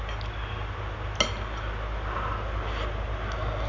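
Metal spoon clinking against a glass soup bowl while scooping broth, with one sharp clink about one and a half seconds in and a few lighter taps, over a steady low hum.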